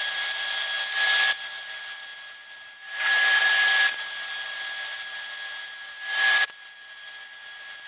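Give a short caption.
Arc welding on the steel inner C knuckle of a Dana 44 axle.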